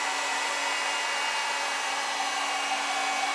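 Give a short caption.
Draper electric hot air gun heating a seam of a 3D-printed plastic plate.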